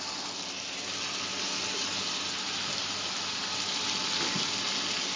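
Canned tuna and sliced bell peppers sizzling steadily in a frying pan: an even, high hiss.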